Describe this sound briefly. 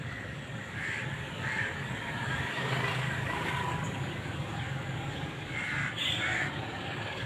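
Crows cawing now and then, short harsh calls scattered through, over a steady low rumble.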